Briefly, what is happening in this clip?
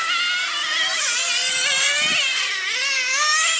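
Small two-stroke nitro glow engines of several radio-controlled touring cars running at high revs, their pitch rising and falling over and over as the cars accelerate down the straights and lift off for the corners, the engines overlapping.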